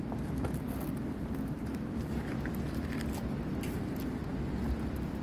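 Steady low background rumble with a few faint clicks and taps.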